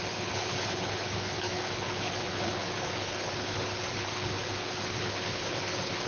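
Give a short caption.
Courgette slices frying in oil in a non-stick pan, a steady sizzling hiss, with three short clicks of metal tongs against the pan as the slices are lifted out.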